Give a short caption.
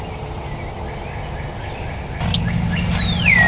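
Dawn chorus in woodland.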